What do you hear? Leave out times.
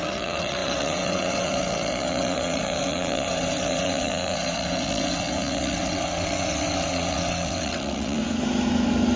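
Old Euclid off-highway dump truck's diesel engine running under load with a steady note.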